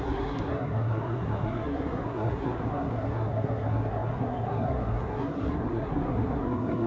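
Steady low rumble of distant city traffic, with a faint steady hum running through it.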